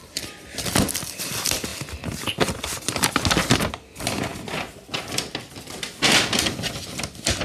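Paper and cardboard packing rustling and crinkling irregularly as a parcel is unwrapped by hand, with two sharp clicks about a second and one and a half seconds in.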